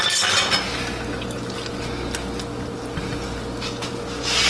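A ceramic serving platter clatters and rings briefly as it is set down beside a wooden cutting board. Near the end there is a short soft scrape as slices of cooked corned beef are lifted off the board.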